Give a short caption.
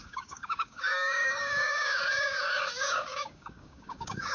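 A wild pig squealing in distress again and again while a pack of African wild dogs attacks it. Its drawn-out squeals come in a string.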